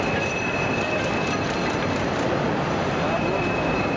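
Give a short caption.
Loud, steady outdoor noise of traffic and people's voices.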